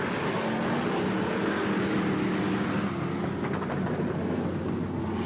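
A pack of IMCA Hobby Stock dirt-track race cars running at racing speed, several engines overlapping in a loud, steady mass of engine noise.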